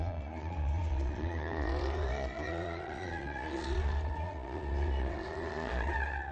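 Chevrolet Camaro SS's V8 revving up and down while it spins donuts, rear tires squealing and skidding in a burnout.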